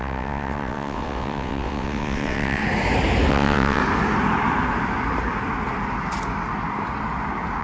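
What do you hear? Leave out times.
Street traffic: vehicles passing.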